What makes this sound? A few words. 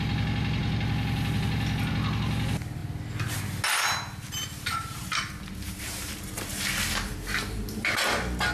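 motorbike engine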